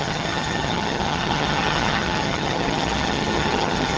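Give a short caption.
Boeing CH-47F Chinook tandem-rotor helicopter running at full power on the ground.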